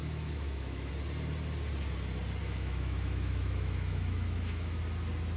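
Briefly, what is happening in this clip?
A quieter engine idling as an SUV backs out.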